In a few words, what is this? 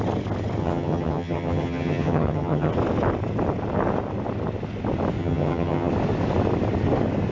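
freight train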